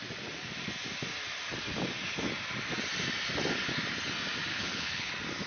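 NZR WW class 4-6-4 tank steam locomotive starting away, with a steady hiss of steam from its open cylinder drain cocks and slow, uneven exhaust chuffs underneath.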